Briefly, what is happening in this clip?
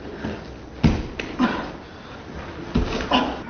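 Two wrestlers grappling on floor mats.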